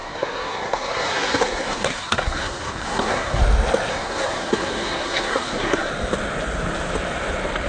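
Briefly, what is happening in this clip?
Skateboard wheels rolling on concrete, a steady rolling noise.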